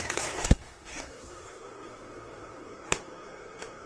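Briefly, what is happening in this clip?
Stick-welding arc from an inverter arc welder crackling and spitting. It comes in bursts as the electrode burns against the steel.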